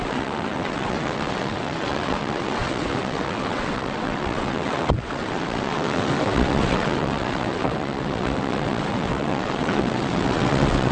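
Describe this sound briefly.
Whitewater of a steep mountain creek rushing and churning, heard from a kayak running the rapids.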